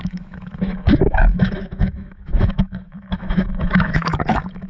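Seawater splashing and sloshing against a waterproof action camera as it dips below the surface, with muffled bubbling in uneven bursts.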